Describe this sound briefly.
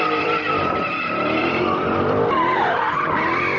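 Car engine revving hard and rising and falling over and over while the rear tyres squeal and skid through donuts, heard from inside the car.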